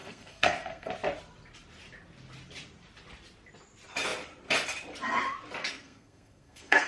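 Kitchen utensils and dishes clattering as they are handled: a string of irregular knocks and clinks. The loudest come about half a second in and near the end.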